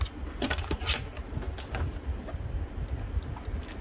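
Hard plastic blister packaging clicking and crackling as it is handled and worked at with a box cutter to break it open, with a cluster of sharper clicks about a second in. A steady low hum runs underneath.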